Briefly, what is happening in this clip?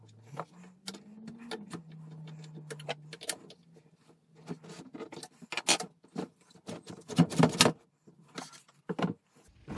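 Scattered metallic clinks and knocks of a spanner and metal fittings as a plunge router is adjusted and handled on a flattening sled.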